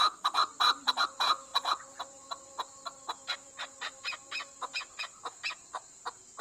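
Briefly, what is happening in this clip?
Chukar partridge calling.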